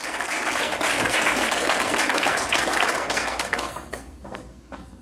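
Audience applauding, dying away about four seconds in to a few separate claps.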